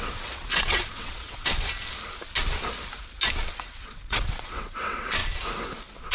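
Footsteps at a steady walking pace, about one step a second.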